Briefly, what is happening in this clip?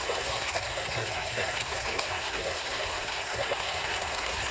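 Steady running water, like a trickling stream, at an even level without pauses.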